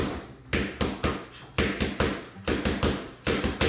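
Boxing gloves striking focus mitts in a rapid run of punches: about ten sharp smacks, many in quick one-two pairs.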